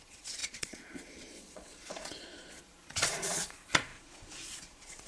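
Pokémon trading cards handled by hand: soft rustles and small clicks, with a brief louder swish about two and a half seconds in and a sharp tap just after it.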